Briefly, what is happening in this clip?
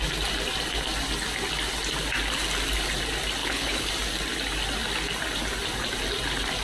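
Batter-coated banana fritters deep-frying in hot oil: a faint, steady sizzle full of tiny crackles.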